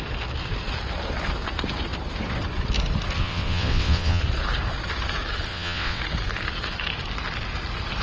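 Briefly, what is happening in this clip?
Riding a bicycle along a trail.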